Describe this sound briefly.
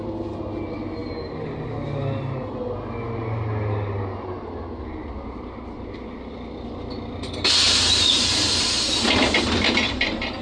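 NefAZ 5299 city bus with a Cummins ISBe diesel engine running, heard from inside the cabin.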